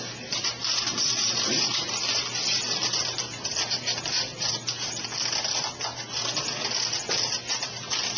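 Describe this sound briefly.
Clear plastic packaging crinkling as it is handled and unwrapped: rapid, irregular crackles.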